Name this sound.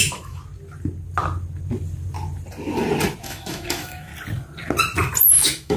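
monkey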